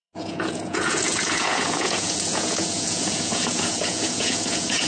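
Chopped onion and green bell pepper sizzling in hot oil in a pot, a steady frying hiss dotted with small crackling pops. It cuts in suddenly just after the start.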